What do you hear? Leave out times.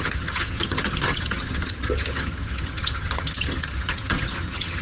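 Steady rain falling, with many individual drops ticking sharply on nearby surfaces.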